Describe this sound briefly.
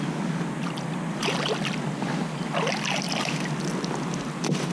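Water splashing as a small pike thrashes at the surface and a landing net is dipped and lifted out of the lake.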